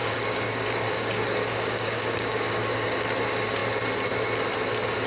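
Terrier puppies eating wet mush from a steel bowl: soft, scattered wet smacking and lapping clicks over a steady low hum.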